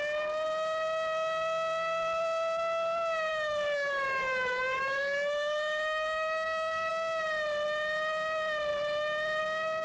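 Police emergency car's siren wailing on an emergency run: a loud, steady high wail that dips in pitch and climbs back about halfway through.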